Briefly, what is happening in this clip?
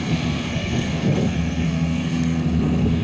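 Bombardier 415 water bomber's twin turboprop engines droning steadily as the plane skims the water, scooping a load.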